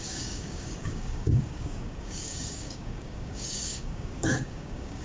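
Sharpening stone on the guide rod of an Edge Pro–style knife sharpener drawn in soft, scratchy strokes along a knife edge, one stroke every second or so. A low thump comes about a second in, and a sharper click about four seconds in.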